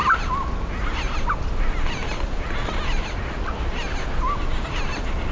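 A large colony of Montezuma oropendolas calling, with many overlapping display calls and chatter and a few close, louder calls, the loudest about a third of a second in.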